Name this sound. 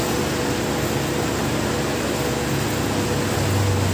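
mechanical hum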